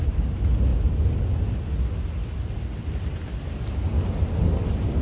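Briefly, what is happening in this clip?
A steady low rumble with wind buffeting the microphone.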